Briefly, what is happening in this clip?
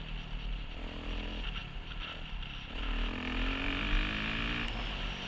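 Kawasaki dirt bike engine under way, heard from the bike itself: its pitch climbs and drops again and again as it revs up through the gears, over a steady rushing noise.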